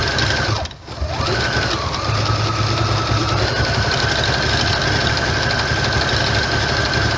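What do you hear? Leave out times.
Electric sewing machine running fast while sewing a blanket stitch, its motor whining steadily over the needle's rapid beat.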